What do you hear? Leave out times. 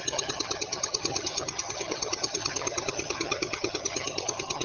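Stationary engine driving a tubewell pump, running steadily with a rapid even beat, over the rush of pumped water pouring from the outlet pipe into the tank.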